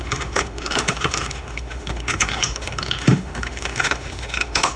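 Small gel polish bottles and caps being handled and set down on a hard surface: an irregular run of light clicks and taps, with one louder knock a little past three seconds in and a quick pair of clicks near the end.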